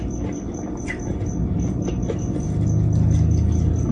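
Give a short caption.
Spoon and fork clicking and scraping against a plate of rice.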